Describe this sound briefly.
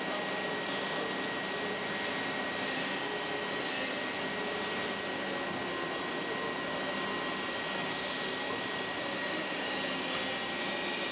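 STARVISION AC5 CNC machine running through an automatic milling-head change: a steady whirring machine noise with a constant high whine, its upper hiss shifting briefly a few times.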